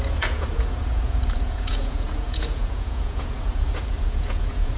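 A few crisp clicks and snaps from magnolia petals being bitten and handled, over a low steady hum.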